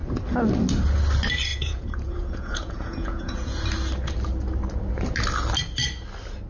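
Metal cutlery clinking and scraping against a ceramic plate, with a few sharp clinks, the loudest about five and a half seconds in.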